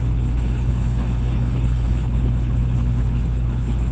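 Steady low background hum with a faint hiss, even throughout and with no distinct events.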